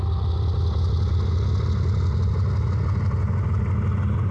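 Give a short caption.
Diesel-electric freight locomotives (a BNSF ES44DC leading and a Dash 9-44CW trailing) running with a steady, deep engine drone.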